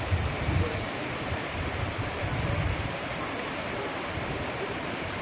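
Waterfall pouring down a rock slab into a pool: a steady rush of falling water.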